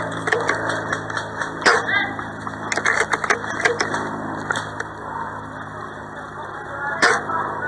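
Airsoft guns firing: sharp single cracks, the two loudest about one and a half seconds in and near the end, with runs of quicker, fainter shots in between.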